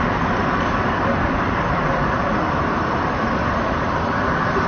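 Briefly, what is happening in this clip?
Steady city traffic noise, a constant rumble and hiss.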